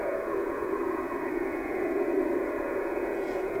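Steady static hiss from an HF shortwave receiver's audio output, cut off above a couple of kilohertz by the receiver's narrow voice filter, with no clear signal in it.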